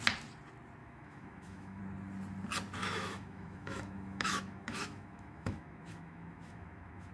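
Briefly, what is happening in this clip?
Kitchen knife chopping an onion on a plastic cutting board.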